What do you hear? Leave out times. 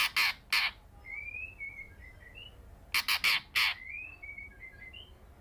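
White-rumped shama giving harsh, rasping calls in three quick clusters of three or four notes each, with soft chirps and short rising whistles between the clusters.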